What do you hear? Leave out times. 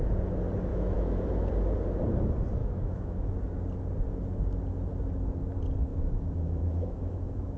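Steady low rumble with a low, even hum of engine noise.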